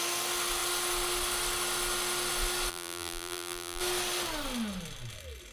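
WORX 20 V cordless angle grinder motor running unloaded at a steady speed with a steady whine, then cutting out about four seconds in and spinning down with a falling whine. It stops once the battery's thermal-sensor wire is pulled off while it runs.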